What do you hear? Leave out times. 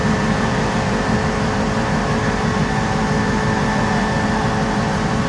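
Diesel-electric locomotive idling at a standstill: a steady, unchanging mechanical drone with a constant hum of several steady tones.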